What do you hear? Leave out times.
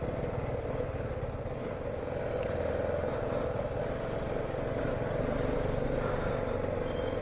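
BMW G310 GS single-cylinder motorcycle engine running steadily while riding a rough, muddy dirt track, with low rumble from the ride.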